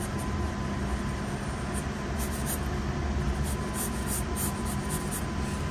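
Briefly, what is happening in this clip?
Graphite pencil scratching across sketch paper in runs of quick shading strokes, over a steady low background hum.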